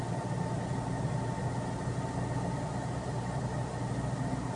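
A steady low machine hum, with a faint steady tone above it, unchanging throughout.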